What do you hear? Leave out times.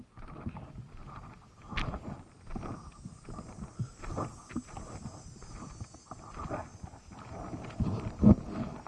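Footsteps on a hiking trail: an uneven run of scuffs and knocks.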